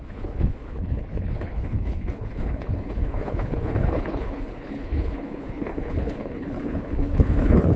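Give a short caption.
Wind buffeting the microphone during a mountain bike ride, a steady low rumble, with scattered knocks and rattles from the bike over rough trail.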